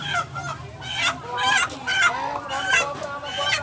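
Live chicken squawking in distress as it is grabbed and handled: a run of about five loud, repeated squawks that grow louder after the first second.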